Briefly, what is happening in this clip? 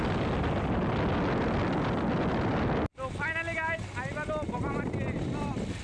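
Heavy wind buffeting on the microphone of a moving motorcycle.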